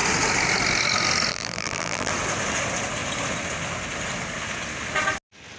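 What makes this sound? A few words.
tractor engine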